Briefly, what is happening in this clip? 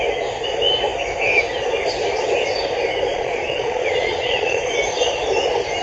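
Shallow stream running over rocks, a steady rush of water, with small birds chirping in short scattered calls throughout.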